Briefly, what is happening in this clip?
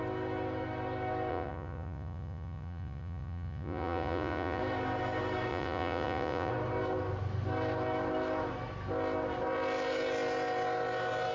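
CSX freight locomotive's air horn blowing long blasts for a grade crossing over the low rumble of its diesel engine.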